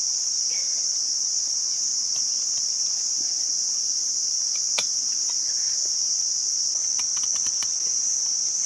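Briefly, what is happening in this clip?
Steady, unbroken high-pitched insect chorus, with a few faint clicks and taps in places.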